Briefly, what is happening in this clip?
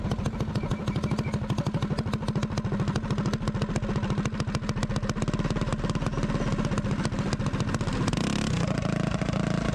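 Minibike engines running steadily as a group rides at speed.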